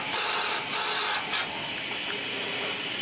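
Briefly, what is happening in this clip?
Multi-axis CNC machine milling a brass workpiece with an end mill.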